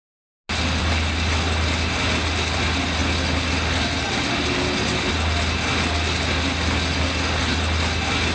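Air bike's fan whirring steadily as the rider pedals and pushes and pulls the handles, starting about half a second in.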